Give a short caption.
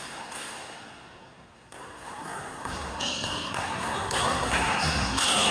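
Table tennis ball clicking off the rackets and the table.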